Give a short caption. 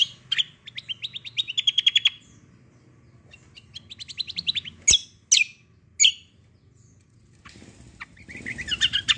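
A caged kacial kombo (cucak kombo) songbird singing: a long run of sharp, high chirps broken by rapid rattling trills that come several times. A faint low hum sits underneath.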